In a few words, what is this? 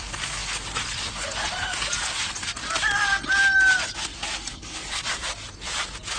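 chicken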